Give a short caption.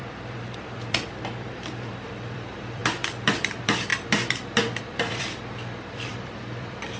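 Metal spatulas tapping, chopping and scraping on the frozen steel plate of a rolled ice cream machine as the ice cream mixture is worked, in irregular clusters of sharp clicks and knocks. A steady low hum runs underneath.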